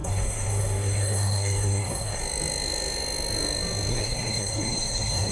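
A Shimizu PS-221BIT 200-watt shallow-well electric water pump starts up when it is plugged in and runs steadily with a low mains hum and a thin high whine. It sounds smooth. The pump is running dry with no pipes attached.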